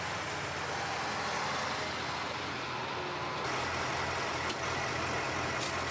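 KamAZ army truck's diesel engine running, first as the truck drives, then idling with the truck stopped.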